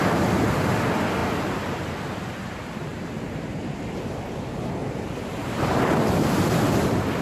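Waves breaking on the beach twice, once at the start and again about five and a half seconds in, over the steady wash of the surf.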